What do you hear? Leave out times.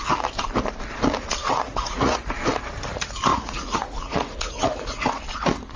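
Crisp crunching and chewing of refrozen freezer frost, a dense run of rapid crackles close to the microphone.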